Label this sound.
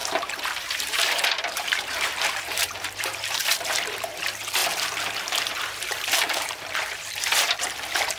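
water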